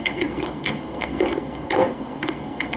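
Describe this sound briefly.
Parts of a small hard-plastic toy machine being handled and fitted together: scattered light clicks and taps.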